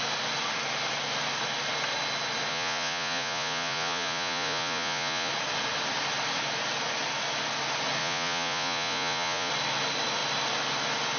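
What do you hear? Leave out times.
Two-stage plastic recycling extruder line running: an even machine noise with a thin, steady high whine on top.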